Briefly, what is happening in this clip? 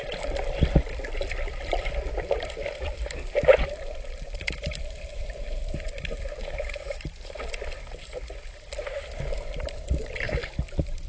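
Muffled water noise heard underwater: gurgling and sloshing over a steady low rumble, with many small clicks scattered throughout.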